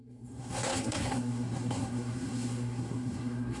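Electric kick heater's fan motor starting up as the rotary switch is turned to position one. Its hum builds over the first second, with a couple of clicks about a second in, then runs on steadily.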